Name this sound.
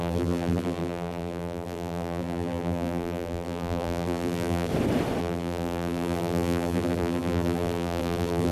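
sea and wind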